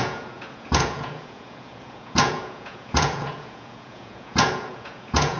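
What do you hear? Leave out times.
Antique Blaisdell engine-compressor starting up and running slowly.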